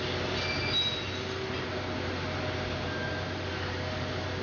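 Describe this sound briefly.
Hitachi 670 LCH demolition excavator running steadily: a low diesel engine drone with a wavering hydraulic whine.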